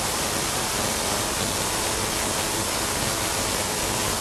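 Tesla coil running, its sparks arcing into a chainmail glove that holds gas-filled tubes: a steady, even hiss of electrical discharge.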